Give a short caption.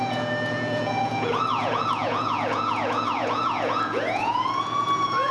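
Several emergency-vehicle sirens sound at once from fire and ambulance vehicles, over the low running of their engines.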